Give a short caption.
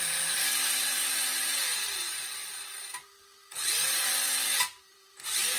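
3300 kV brushless motor of a 3S-powered RC car, spinning its drivetrain and wheels in the air with an electric whine.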